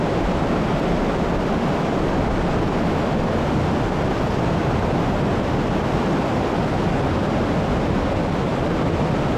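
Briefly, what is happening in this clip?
Steady rush of a rocky creek running over riffles and stones.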